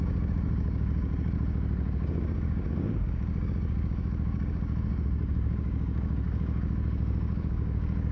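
Royal Enfield Continental GT 650's parallel-twin engine idling steadily through an aftermarket exhaust.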